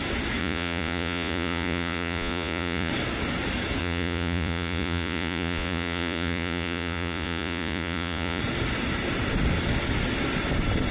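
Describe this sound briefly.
A freight train of Eamnos-type open high-sided wagons rolling past at a steady pace, with a continuous rumble of wheels on rail.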